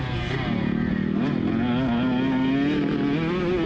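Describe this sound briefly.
Two-stroke KTM 150 SX motocross bike running hard, its revs climbing and falling again and again as it accelerates and backs off.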